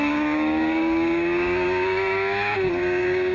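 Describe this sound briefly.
Kawasaki ZX-6R 636 inline-four engine at racing speed, heard from on board over wind rush.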